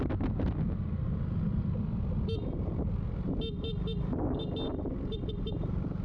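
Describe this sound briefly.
Motor scooter riding along, its engine and road noise running steadily.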